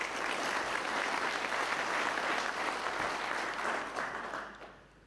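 Audience clapping, dying away about four and a half seconds in.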